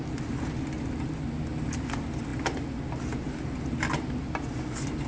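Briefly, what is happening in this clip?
Wooden spatula stirring shell-on shrimp and corn cobs in a skillet: scattered soft clicks and taps against the pan.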